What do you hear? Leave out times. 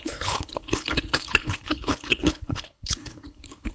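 Close-miked crunching and chewing of crispy breaded fried chicken, a dense run of crackling bites and chews broken by a few brief pauses.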